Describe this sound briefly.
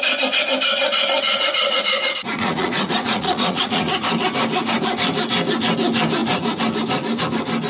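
Rapid back-and-forth strokes of a hand tool working the edge of a thin piece clamped in a bench vise.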